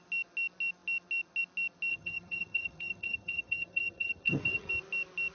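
Drone remote controller sounding a warning alarm: a high, rapid beeping at about five beeps a second, over the faint hum of the hovering drone's propellers. A thump with a brief low rumble about three-quarters of the way through.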